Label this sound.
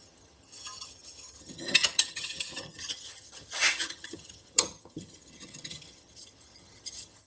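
hammer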